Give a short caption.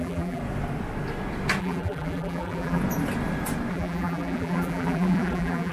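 Steady running noise of a moving passenger train.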